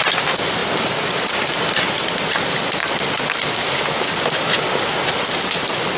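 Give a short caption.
Wood campfire of stacked sticks crackling.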